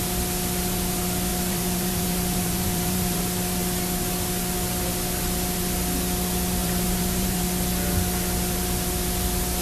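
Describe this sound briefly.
Steady hiss with a low electrical hum in the background of the recording, and no audible speech.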